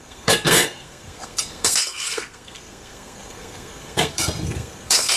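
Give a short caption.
Metal spoon, stainless steel bowl, canning funnel and glass canning jars clinking and knocking as peach slices are spooned into a jar. The sound is a handful of separate clinks, some with a brief ringing tone.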